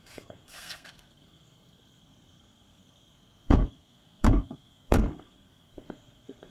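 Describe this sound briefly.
Crickets chirping steadily.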